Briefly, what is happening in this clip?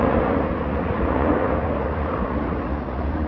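Airbus A330-900 airliner's jet engines at takeoff power as it climbs away, a steady loud rush with a slowly falling whine.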